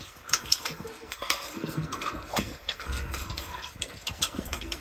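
Metal spoons tapping and scraping against steel bowls: faint, scattered light clicks at irregular intervals.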